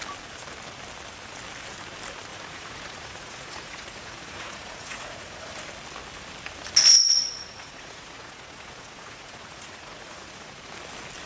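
Steady rain falling on wet concrete and pool water. About halfway through comes a brief, sharp, high-pitched squeak, the loudest sound.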